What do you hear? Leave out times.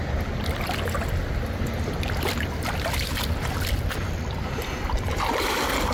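Steady rush of a fast-flowing river.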